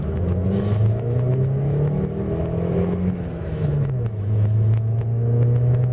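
VAZ 1.6-litre 8-valve engine, fitted with a 56 mm bored throttle body, accelerating hard through the gears, heard from inside the cabin. The revs climb and drop back at gear changes about half a second in and again about three and a half seconds in, then pull steadily higher in the next gear.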